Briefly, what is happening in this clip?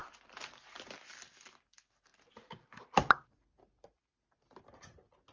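Thin plastic takeout bags crinkling and rustling in bursts as food is unpacked, with a few sharp clicks along the way. A cardboard takeout box is handled later on.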